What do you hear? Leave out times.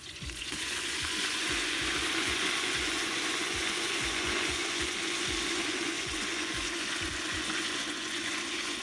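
Fresh mint leaves sizzling and crackling in hot oil in an aluminium pot.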